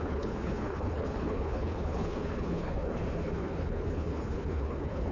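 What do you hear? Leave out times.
Steady road-traffic noise with a low rumble.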